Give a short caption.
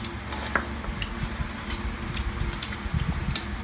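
People eating: scattered light clicks of chopsticks and spoons against small metal and ceramic bowls, with slurping of hot broth, over a steady low hum.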